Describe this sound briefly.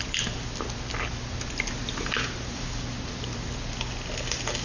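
Close-miked chewing and wet mouth sounds of someone eating soft, creamy tiramisu cake from a metal spoon, with small crunches and many sharp clicks scattered throughout. A steady low hum runs underneath.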